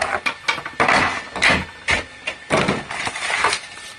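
Clear plastic packaging crinkling and rustling in irregular bursts as it is handled and pulled off a plastic toy stadium.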